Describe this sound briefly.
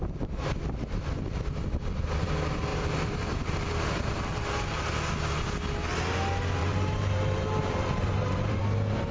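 Street trams on rails: a vintage tram rumbles past close by.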